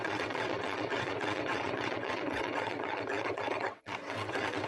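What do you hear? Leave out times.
Electric household sewing machine running fast, stitching a seam through fabric with a rapid, even clatter of the needle.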